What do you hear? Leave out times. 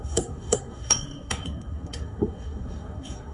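Metal fork clicking and scraping against a glass bowl while stirring damp breadcrumbs.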